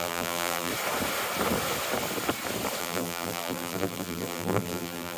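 Wind buffeting the microphone aboard a sailing yacht under way, in uneven gusts.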